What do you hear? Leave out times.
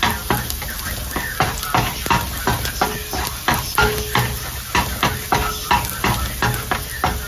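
Wooden spatula stirring minced garlic frying in oil in a granite-coated wok.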